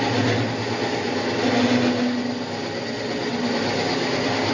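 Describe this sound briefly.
Turning tool cutting into a spinning wooden vase blank on a Vicmarc VL300 wood lathe, a steady scraping rasp over the lathe's running motor.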